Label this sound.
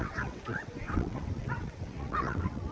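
dog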